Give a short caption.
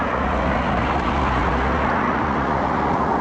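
Road traffic: cars passing on a town road, tyre and engine noise swelling and fading as each goes by.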